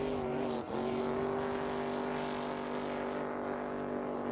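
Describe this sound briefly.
Racing powerboat engines running at high revs.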